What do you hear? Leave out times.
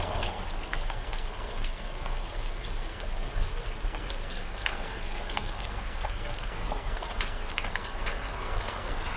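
Panko-breaded pork cutlet deep-frying in the hot oil of an electric deep fryer: a steady sizzle full of small crackling pops.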